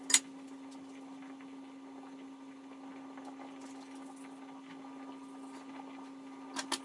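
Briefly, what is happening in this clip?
Wooden rolling pin and knife knocking and tapping on a kitchen counter as vareniki dough is rolled out and cut: a few sharp knocks.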